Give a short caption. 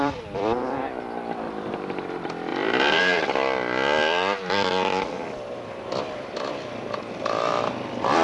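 Dirt-bike engines revving hard as the bikes power through a turn on a dirt track, the pitch rising and falling repeatedly with brief throttle chops and gear changes.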